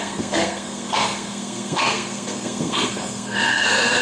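A handful of separate, irregular knocks and thumps, stage handling noise from a performer moving around a microphone stand on a small stage. A steadier, voice-like sound swells in near the end.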